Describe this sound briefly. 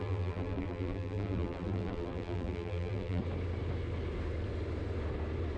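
Car interior noise while driving: a steady low drone of engine and tyre/road noise in the cabin.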